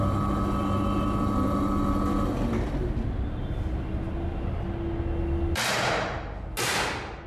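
Two air pistol shots about a second apart near the end, each a sharp pop trailing off in a hiss, over a steady background hum.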